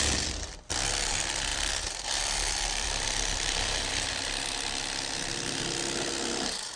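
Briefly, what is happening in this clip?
Electric fillet knife running as it cuts a fillet off a sucker fish.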